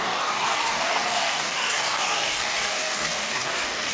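Congregation applauding: a steady, even patter of many hands clapping at a moderate level.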